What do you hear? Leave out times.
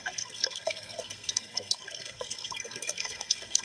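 Aquarium water trickling and splashing steadily, a dense stream of small drips and bubbles.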